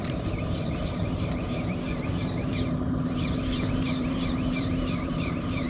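Okuma Ceymar HD 1000 spinning reel being cranked to retrieve a minnow lure, a rhythmic whirring chirp about three times a second, over a steady low hum.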